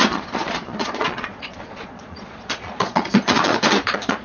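Scattered sharp clicks and light rattles of loosened 10 mm bolts and the impact driver's socket being handled on a golf cart's plastic bag-well floor. A quick cluster of clicks comes at the start and a denser run about three seconds in.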